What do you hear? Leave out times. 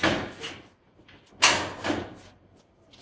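Steel mesh gate clattering as it is pushed open and swung shut.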